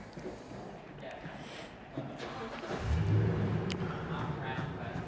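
A motor vehicle's engine starts about halfway through and then runs steadily with a low hum.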